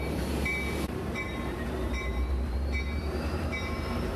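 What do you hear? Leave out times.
Metrolink F59PHI diesel locomotive and commuter train passing at close range, with a steady low engine rumble and high wheel squeal.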